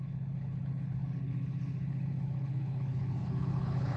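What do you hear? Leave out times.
Class 68 diesel-electric locomotive approaching along the platform, its Caterpillar V16 diesel engine a steady low drone that grows louder as it nears.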